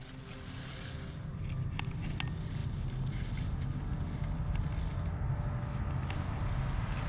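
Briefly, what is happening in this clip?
Wind buffeting a GoPro's microphone and skis running over snow during a downhill run.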